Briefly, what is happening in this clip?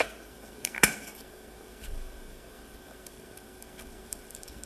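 Plastic zip-lock bag crinkling in two bursts.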